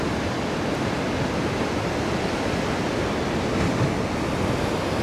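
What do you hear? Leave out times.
Sea surf breaking and washing against a rocky shore: a continuous, steady rush of water.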